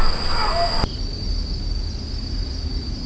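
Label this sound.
bird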